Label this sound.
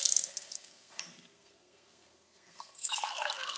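water tap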